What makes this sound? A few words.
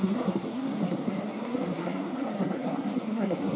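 freight train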